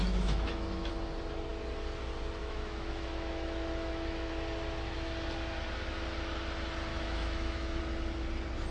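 Tow truck's engine running steadily, a constant low rumble with a steady whine over it. The rumble drops slightly about half a second in and then holds.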